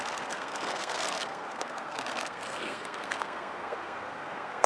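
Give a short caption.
Plastic bag crinkling as frozen broccoli, Brussels sprouts and peas are tipped into a steel bowl.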